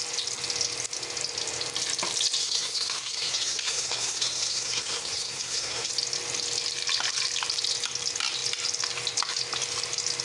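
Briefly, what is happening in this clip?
Garlic and freshly added sliced onion frying in hot oil in a wok: a steady sizzling hiss full of small crackles and pops.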